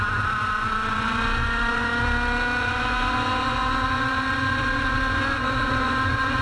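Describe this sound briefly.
Racing kart engine heard from on board at full race pace.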